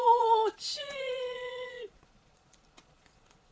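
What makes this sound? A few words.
noodle slurping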